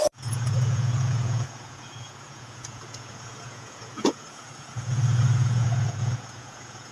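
Two spells of low electrical buzzing, each a little over a second long, from a transformer-type soldering gun switched on while a wire is soldered to the subwoofer's terminal tab. A single sharp tap of metal comes between them.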